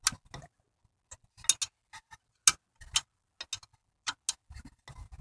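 Steel combination wrench clicking against the 13 mm fan bolts as it is worked around and refitted on them by hand: short, sharp metal ticks, two to four a second, at an uneven pace.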